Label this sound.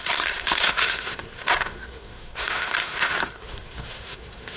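card pack wrapper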